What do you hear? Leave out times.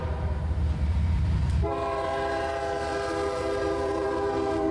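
CSX freight train's diesel locomotive air horn sounding a series of long blasts as the train approaches, over the growing low rumble of its engines.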